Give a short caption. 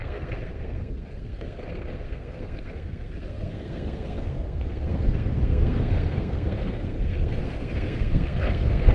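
Wind buffeting the microphone and skis scraping and hissing over icy snow during a downhill run.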